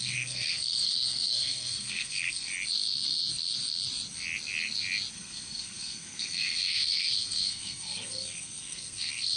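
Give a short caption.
Frog chorus.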